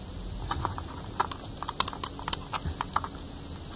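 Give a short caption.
A pen stirring a soft-soap and salt slime mixture in a small glass bowl: faint, irregular clicks and taps of the pen against the glass.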